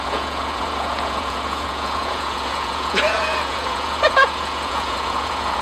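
Subaru Forester engine idling steadily. A couple of short, brief voice-like sounds come about two and a half and four seconds in.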